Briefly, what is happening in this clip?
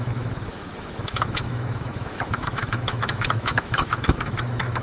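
Typing on a computer keyboard: quick, irregular runs of key clicks over a low steady hum.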